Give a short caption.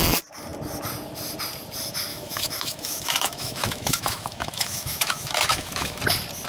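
Cordless drill driving screws into a wooden board.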